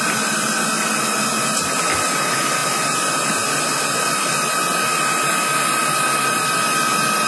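Millport Blue Rhino 1660 bed mill running under power: a steady high whine over a hiss, with a faint low hum that fades out about two seconds in.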